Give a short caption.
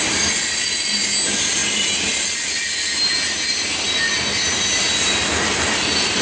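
Loaded freight cars rolling steadily past on the rail, with a continuous high-pitched squeal of steel wheels on the rails and scattered clicks of the wheels.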